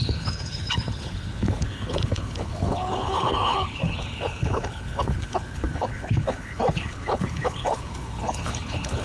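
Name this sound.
siren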